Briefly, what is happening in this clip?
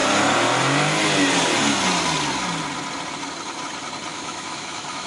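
Suzuki Mehran's 796 cc three-cylinder petrol engine idling evenly.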